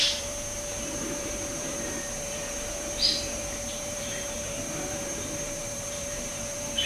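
Small garden songbirds giving short, high chirps, four of them spread through, over a faint steady electrical hum.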